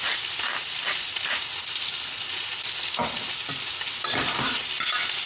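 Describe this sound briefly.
Salmon frying in hot olive oil in a pan: a steady sizzle with sharp crackles of spitting oil.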